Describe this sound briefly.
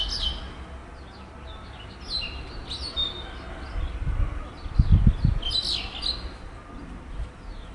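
Small birds chirping in short, scattered calls, with a few low thumps from handling on the table.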